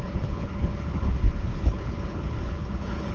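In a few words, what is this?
air blower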